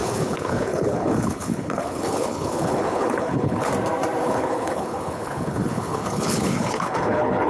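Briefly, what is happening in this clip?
Skateboard wheels rolling on concrete.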